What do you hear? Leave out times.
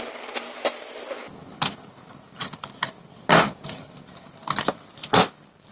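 Scattered light clicks, taps and paper rustling from hands handling a sheet of drawing paper on a wooden table.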